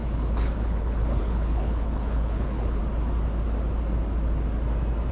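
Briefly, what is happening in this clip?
Steady city street noise: a low traffic rumble.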